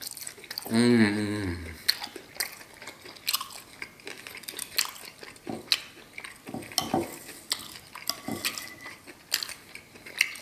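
A steak knife and fork clicking and scraping on a ceramic plate while cutting a steak, with close-up chewing. About a second in, a drawn-out wavering vocal hum from the eater is the loudest sound.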